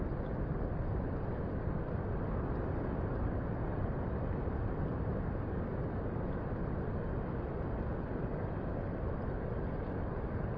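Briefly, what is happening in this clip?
Steady low rumble of distant ocean surf, an even wash of noise with no distinct wave breaks.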